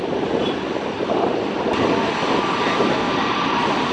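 GE90 turbofan engines of a Boeing 777-300ER running as the airliner rolls along the runway: a steady, dense rumble, with a thin steady whine joining about two seconds in.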